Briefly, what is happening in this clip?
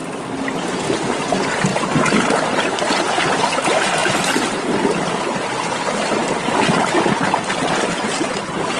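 Small sea waves lapping and washing on the shore.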